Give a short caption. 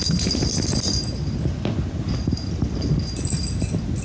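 Pet collar tags jingling in several short bursts, with soft thumps and scuffles of paws on carpet as the animals play.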